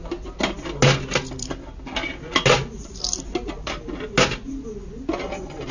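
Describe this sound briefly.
Turkish lira coins dropped one by one through the slot of a tin money box, each landing with a metallic clink.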